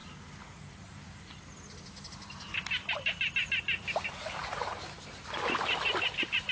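Two rapid, chattering animal trills, each lasting about a second at roughly ten pulses a second: one about two and a half seconds in and another about five and a half seconds in, over a steady low hum.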